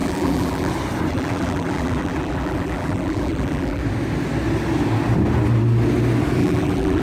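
Street traffic on a wet road: a steady hiss of tyres and engines, with a car passing close and louder from about five seconds in.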